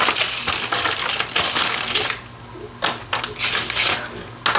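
A plastic zip-top bag of small metal RC car parts being rummaged through, with parts clicking and clinking together and the bag crinkling. Parts such as a shock absorber are set down on a wooden bench. There is a short quieter spell about halfway through.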